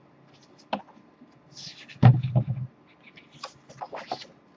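Paper and card being handled: rustling, with light clicks and taps, and one louder, low handling sound about two seconds in.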